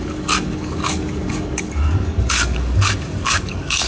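Close-up crunching as crispy breaded chicken nugget sticks with a chilli coating are bitten and chewed: a series of short crackly crunches, roughly one every half second.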